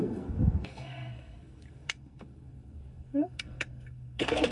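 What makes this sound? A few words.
clinks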